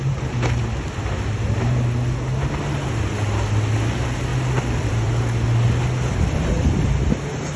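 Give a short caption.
Motorboat engines running with a steady low drone whose pitch shifts a few times. Wind buffets the microphone and wake water washes underneath.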